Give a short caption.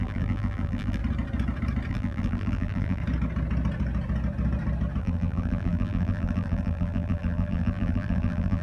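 Harley-Davidson FXR's V-twin engine idling, running on a newly fitted air cleaner and spark plug wires.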